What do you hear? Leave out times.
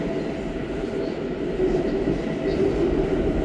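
R160 New York City subway car running at speed through a tunnel, heard from inside the car: a steady rumble of wheels on rail, broken by occasional sharp clacks over rail joints.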